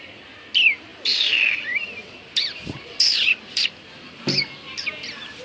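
Rose-ringed parakeet calling: about six or seven loud, shrill calls in quick succession, each sweeping downward in pitch, some short and some drawn out.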